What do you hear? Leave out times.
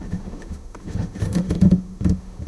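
Hard motorcycle saddlebag being fitted to a Harley-Davidson Street Glide.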